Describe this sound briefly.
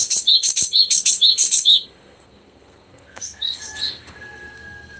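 Cinereous tit (gelatik batu) singing.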